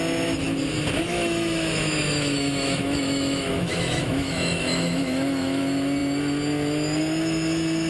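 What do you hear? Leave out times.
Ginetta G50 race car's 3.5-litre Ford V6, heard from onboard at racing speed. The engine note repeatedly climbs under throttle and drops sharply at each gear change, over steady road and wind noise.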